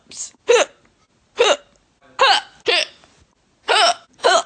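A woman hiccuping over and over: about eight short, sharp hiccups with a pitched squeak, spaced unevenly about half a second to a second apart, with dead silence between them.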